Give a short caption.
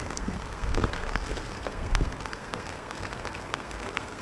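Light rain pattering, with scattered drops ticking sharply.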